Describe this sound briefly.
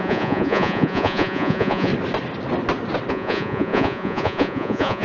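Passenger train carriages rolling along a station platform, steel wheels clattering in an uneven run of clicks over the rail joints.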